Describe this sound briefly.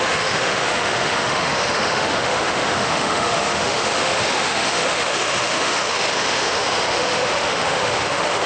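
Diesel locomotives running along the line, with a steady noise of engines and rails.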